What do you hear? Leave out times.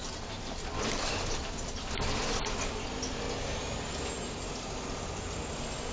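Irisbus Crossway LE 12M bus heard from the driver's cab: steady engine and running rumble.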